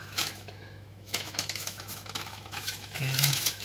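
Sheet of paper rustling and crinkling in the hands in several short bursts as it is handled and put down.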